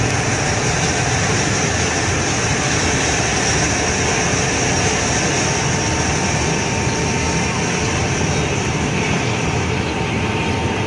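Steady city background noise: a constant traffic hum with a high, even hiss over it, with no distinct events.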